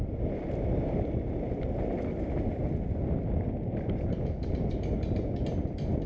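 Downhill mountain bike ridden fast down a dirt trail: a steady low rumble of knobby tyres over dirt and rock, with the bike's chain and frame clattering in quick sharp clicks from about three and a half seconds in as the trail gets rougher.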